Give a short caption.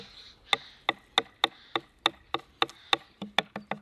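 Kitchen knife chopping fresh parsley on a wooden cutting board: a few scattered knocks.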